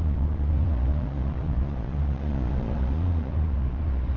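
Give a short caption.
City street traffic.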